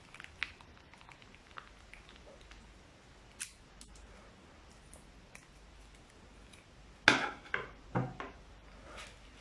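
Scissors snipping the tip off a plastic piping bag of slime: a few sharp snips close together about three-quarters of the way in, with faint scattered clicks of the bag being handled before them.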